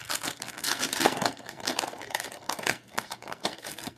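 Foil wrapper of a Topps Merlin Chrome trading-card pack crinkling and tearing as it is pulled open by hand, a quick irregular run of crackles.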